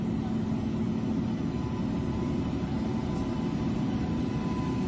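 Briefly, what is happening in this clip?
Indian Railways electric locomotive moving slowly past at close range on flooded track. It gives a steady machinery hum with a low tone and a fainter higher whine, and grows slowly louder as it draws alongside.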